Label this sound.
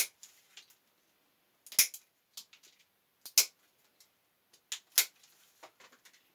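pruning shears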